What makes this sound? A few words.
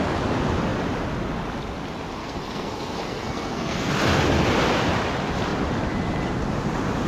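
ocean waves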